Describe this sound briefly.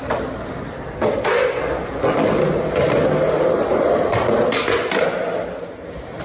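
Skateboard wheels rolling on smooth concrete, broken by several sharp clacks of the deck and tail striking the ground.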